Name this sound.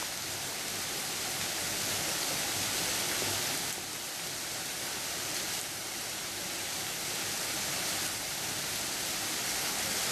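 water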